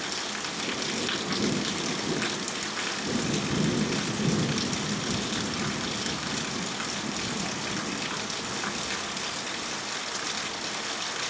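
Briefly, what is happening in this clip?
Steady heavy rain hissing.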